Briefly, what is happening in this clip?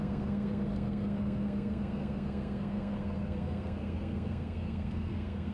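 Steady low rumble of vehicle engines and road traffic.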